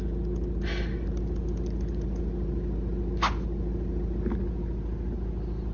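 A car engine idling, heard from inside the cabin as a steady low rumble, with one sharp click about three seconds in.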